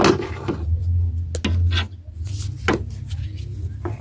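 Scattered sharp clicks and knocks of metal parts and tools being handled while timing chain components are worked into place on the engine, the loudest about a quarter second in, over a steady low hum.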